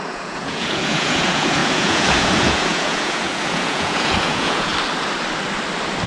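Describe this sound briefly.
Small waves washing onto a pebble beach, a steady hiss of surf over shingle, with wind on the microphone.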